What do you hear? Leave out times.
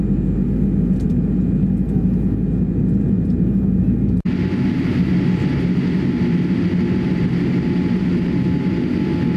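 Boeing 787-8 engines and cabin air heard from inside the cabin during pushback and taxi: a steady low hum with a thin whine.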